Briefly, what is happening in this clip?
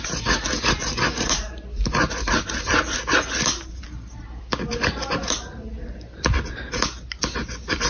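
Plastic scratcher rubbing the coating off a lottery scratch-off ticket in quick back-and-forth strokes, with a few short pauses and an occasional sharp tick. The coating is hard to scratch.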